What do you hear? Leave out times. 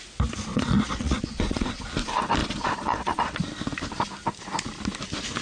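Close rustling and knocking with many irregular clicks, from a hand-held camera and the hunter's clothing being moved in a tree stand.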